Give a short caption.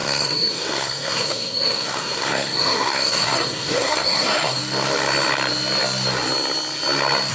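Outrage Fusion 50 RC helicopter flying 3D aerobatics: rotor blades chopping and whooshing over a high steady motor whine, the pitch and loudness rising and falling with each manoeuvre.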